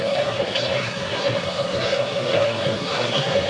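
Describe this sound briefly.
Military fixed-wing aircraft flying past.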